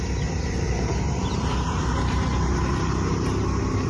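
Steady low outdoor rumble with a few faint high chirps.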